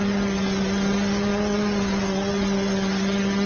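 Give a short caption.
Quadcopter's motors and propellers humming steadily, heard up close from a camera mounted on the craft itself.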